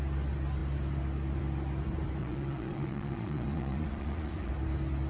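A diesel engine idling steadily, a low, even drone of several tones.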